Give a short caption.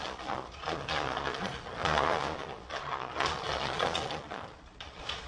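Rawhide lacing being worked loose and pulled through the laced back of a bison-rawhide frame drum: a run of irregular scraping and rubbing pulls, over a steady low hum.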